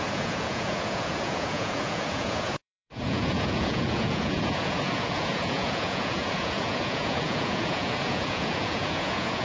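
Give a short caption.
Steady rush of a 21-metre rainforest waterfall running full in the rainy season.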